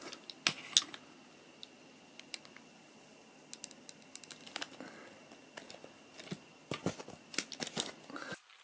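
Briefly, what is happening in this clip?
Scattered small clicks, taps and scrapes of a screwdriver and metal parts being handled as the trigger block of an SMK QB78DL air rifle is unscrewed and lifted off the action.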